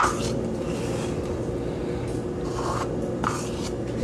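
Soft, faint scraping as thick Nutella is worked out of a plastic measuring cup into a glass mixing bowl, with one short knock just after the start and a small click a little past the middle, over a steady low room hum.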